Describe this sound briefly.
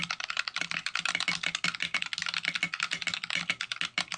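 Fast, continuous typing on a compact mechanical keyboard: a dense run of key clacks at about 90 words a minute.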